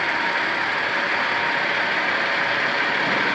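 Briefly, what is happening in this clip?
Semi truck's diesel engine running as the tractor-trailer pulls slowly forward.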